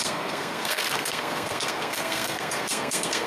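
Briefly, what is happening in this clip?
Scattered metal clinks and light knocks as a wheel, washer and nut are fitted by hand onto a portable generator's wheel axle.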